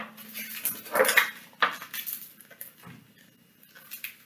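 Pages of a hardcover picture book being turned and handled: a few short paper rustles, the loudest about a second in.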